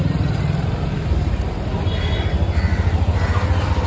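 Street-market background: a steady low rumble, with a few short, higher calls about halfway through.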